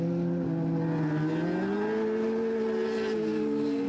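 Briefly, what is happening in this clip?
Twin-engine Suzuki-powered autocross buggy at racing speed on dirt. The engine note climbs and falls again and again as it accelerates, shifts and lifts for corners.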